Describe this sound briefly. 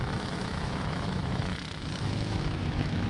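Small racing kart engines buzzing as several karts run on a dirt oval. The sound swells and eases a few times.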